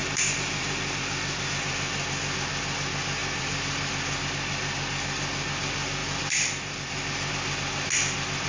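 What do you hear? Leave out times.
Four sharp clicks of a 16 A modular rocker switch being flipped.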